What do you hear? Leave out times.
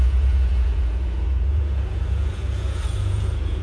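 A steady low rumble.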